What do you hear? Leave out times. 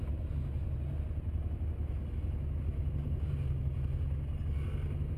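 ATV (four-wheeler) engine running at low speed, heard on board, its low drone stepping up and down with the throttle, with scattered clicks and knocks over rough rock.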